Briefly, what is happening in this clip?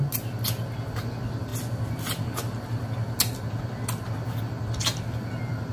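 Close-miked eating mouth sounds: irregular wet lip smacks and finger-licking clicks while chewing, over a faint steady low hum.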